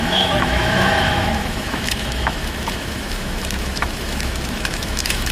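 Snowmobile engine running faintly and muffled, its pitch wavering a little, with scattered small clicks and ticks.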